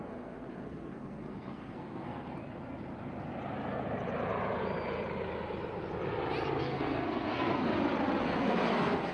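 Bell Boeing MV-22 Osprey tiltrotor flying in helicopter mode, its twin turboshaft engines and proprotors growing steadily louder as it comes in low overhead. The pitch sweeps downward as it passes. The sound drops off suddenly just before the end.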